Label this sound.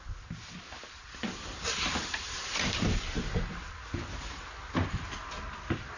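crunching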